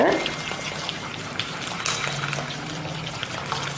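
Silicone spatula stirring a raw egg into creamed butter and sugar in a glass bowl: soft, wet squishing and light irregular scraping.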